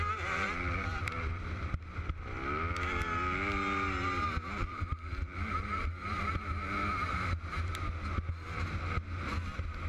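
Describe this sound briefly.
Dirt bike engine revving hard in a motocross race, the revs climbing and dropping again and again through gear changes, heard from a camera mounted on the bike with wind rushing over the microphone.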